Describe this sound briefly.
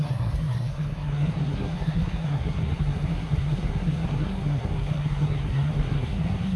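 Steady low drone of the ferry Sunflower Murasaki's engines and machinery heard from an open deck with wind on the microphone while the ship lies at the quay.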